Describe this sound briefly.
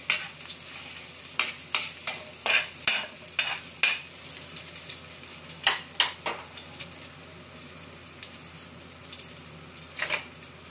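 Chopped garlic sizzling in hot oil in an aluminium wok, with a metal ladle clinking and scraping against the pan as it is stirred.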